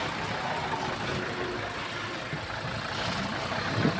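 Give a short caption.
Diesel engine of heavy earthmoving machinery running steadily, with scattered metallic clanks and knocks.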